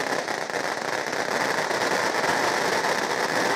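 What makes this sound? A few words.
fireworks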